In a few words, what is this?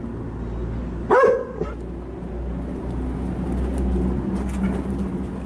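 dog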